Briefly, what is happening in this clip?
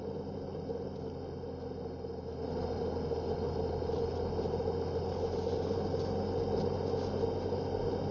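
Motorcycle engine running steadily while under way.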